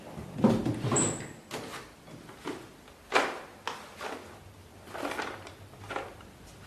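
Drawers of a metal cabinet being slid shut and open and their contents rummaged through: an irregular series of scrapes and knocks, the loudest about a second in and again about three and a half seconds in.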